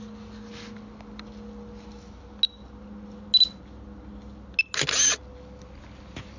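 Phone drone-control app sounds as a photo is taken: short high beeps, the loudest just past halfway, then the app's camera-shutter sound about five seconds in.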